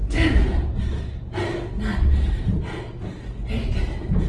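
A woman breathing hard through a cardio exercise, loud gasping breaths about once a second, over low thuds of her feet jogging on carpet.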